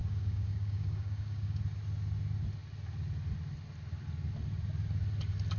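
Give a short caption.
Steady low rumble of a vehicle engine idling close by, with faint lapping as a dog drinks from a plastic tub of water.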